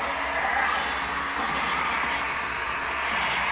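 Electric heat gun blowing steadily, aimed at the seam of a scooter headlight assembly to soften the lens sealant.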